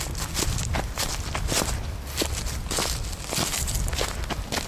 Walking in the garden and paths of the Hansen hospital exterior. Uploaded by Josef Sprinzak
Jerusalem, Israel, 21 January 2014